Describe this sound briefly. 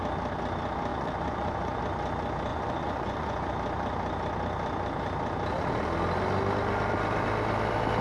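Detroit Diesel Series 60 engine of an MCI D4000 coach, heard from the rear of the bus.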